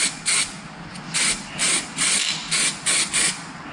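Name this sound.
spray can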